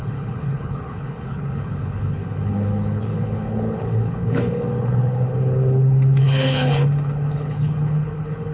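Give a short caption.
Steady low mechanical rumble outdoors.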